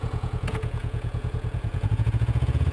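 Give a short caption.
Honda CB500X motorcycle's parallel-twin engine idling.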